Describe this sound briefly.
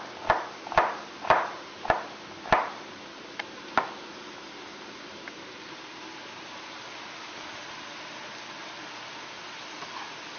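Chef's knife chopping a peeled potato on a wooden cutting board.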